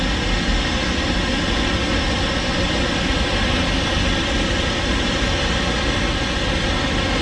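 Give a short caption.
Quadcopter drone's propellers humming steadily in flight, a level whine made of many even tones over a low rumble.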